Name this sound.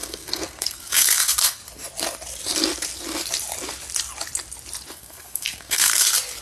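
chewing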